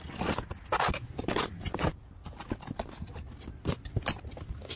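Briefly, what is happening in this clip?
Plastic interior trim panels of a 2005 Toyota Prius being handled and pulled loose by hand: a string of sharp clicks, knocks and scrapes.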